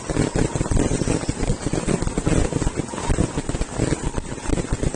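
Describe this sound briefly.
Fireworks display.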